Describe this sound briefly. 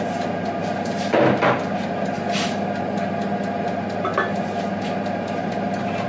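Kitchenware knocking against a stainless steel pot while sugar is scraped in from a bowl.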